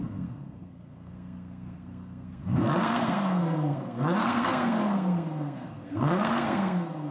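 Lamborghini Huracán V10 with its factory race exhaust, just started: the start-up flare falls away to a steady fast idle, then the engine is revved three times, each rev climbing quickly and sliding back down.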